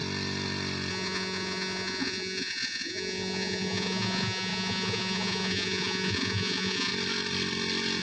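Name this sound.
power sprayer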